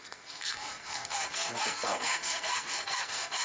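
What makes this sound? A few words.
rasping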